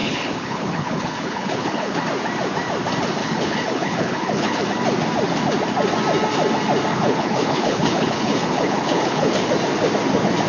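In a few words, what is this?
train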